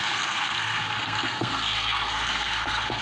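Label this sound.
frying pan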